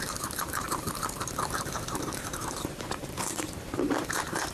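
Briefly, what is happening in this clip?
A person chewing and crunching worms.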